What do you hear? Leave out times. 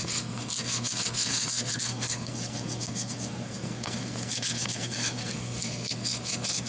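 Pointed end of a wooden stick scratching and rubbing along heavy-duty foil on a hard desk, tracing tight around raised lines to emboss them. It comes as runs of short, irregular scratchy strokes.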